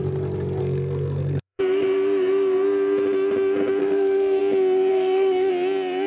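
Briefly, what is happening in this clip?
Garden Modified pulling tractor engines at high revs. One engine runs steadily.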